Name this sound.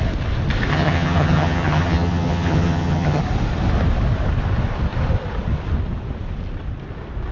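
wind noise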